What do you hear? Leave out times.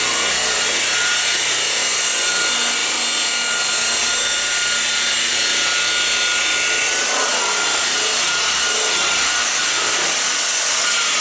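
DeWalt rotary polisher running steadily with its buffing pad pressed on car paint, a constant motor whine over the hiss of the pad rubbing, as it buffs scratches out of a painted rear spoiler.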